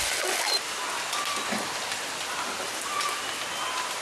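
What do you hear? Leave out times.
Pig jaw sizzling on a wire grill rack over charcoal, with a click as chopsticks turn the meat.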